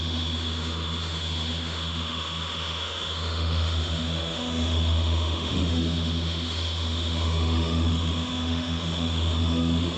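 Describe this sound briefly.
Meguiar's MT300 dual-action polisher running steadily at speed, an even high motor whine over a low hum, as its pad works heavy-cut compound into old single-stage paint.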